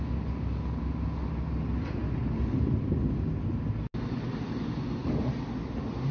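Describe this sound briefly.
Diesel truck engines running steadily in street traffic, a low even hum.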